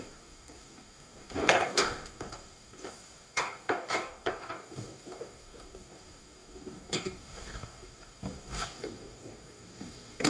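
Crosshead screwdriver undoing the screws that hold a dishwasher's metal side panel: scattered clicks, scrapes and small knocks, coming in several separate bouts.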